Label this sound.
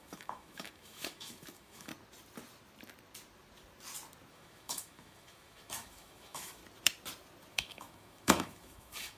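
footsteps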